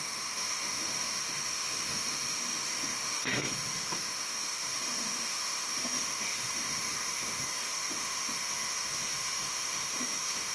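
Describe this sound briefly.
Bathroom faucet running steadily into the sink while hands are rinsed under the stream.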